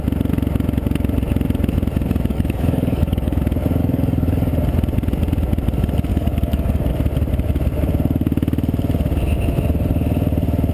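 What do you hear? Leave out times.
Motorcycle engine running while riding on a gravel road, its note stepping up and down in pitch several times with throttle and gear changes, over a rough rumble of tyres on gravel.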